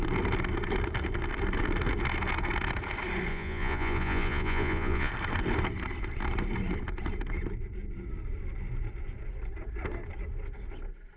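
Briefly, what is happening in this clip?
Onboard sound of a Traxxas Slash RC truck driving.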